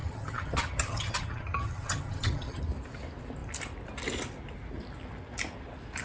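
Mealtime sounds: chewing, with scattered light clicks of chopsticks against ceramic bowls and plates.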